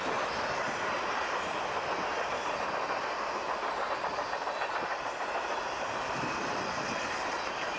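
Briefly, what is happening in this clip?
Empty covered grain hopper cars of a freight train passing at about 45 mph: steady rumble and clatter of steel wheels on the rails.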